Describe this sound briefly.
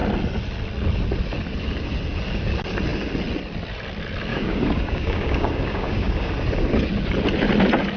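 Mountain bike running fast down a dirt singletrack: wind rumbling on the helmet- or chest-mounted action camera's microphone, tyre noise on dirt, and the bike clattering and rattling over roots and bumps.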